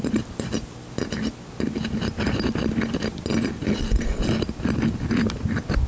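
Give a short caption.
Close-up irregular crisp clicks and light scratching right at a microphone, from fingers working a small object against its ear.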